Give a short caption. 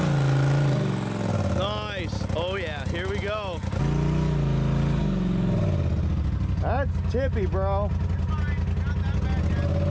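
Polaris RZR Turbo side-by-side engine revving up and falling back again and again as it crawls slowly up rock ledges, with voices in between.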